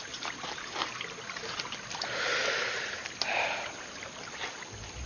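Spring water trickling from a garden well, spilling over its stone rim onto wet pebbles, with two brief louder rushes of noise about two and a half and three and a half seconds in.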